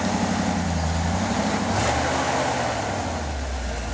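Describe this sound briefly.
1979 Ford four-by-four pickup's engine working at low speed as the truck crawls over rocks.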